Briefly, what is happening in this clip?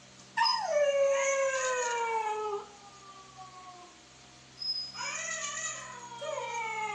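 Husky puppy howling in two long calls, each falling in pitch.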